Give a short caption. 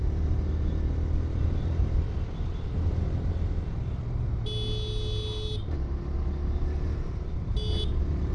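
Steady low rumble of wind and engine while riding a motorcycle on the road, broken by horn beeps.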